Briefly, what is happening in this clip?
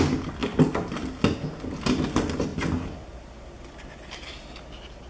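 Clear plastic blister packaging being handled and pulled at by hand: irregular crackling and clicking.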